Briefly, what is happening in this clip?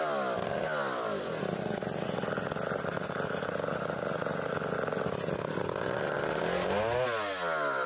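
A Chinese-made STIHL-branded two-stroke chainsaw runs without a break.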